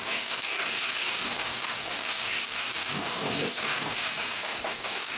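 A soft, partly inflated latex twisting balloon squeaking and rubbing under the fingers as it is twisted into a row of small bubbles, with a few longer pitched squeaks about three seconds in.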